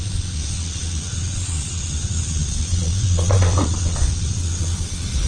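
Salt shaker shaken over raw ground meat: a short cluster of quick rattling taps about three and a half seconds in, over a steady background hiss and low hum.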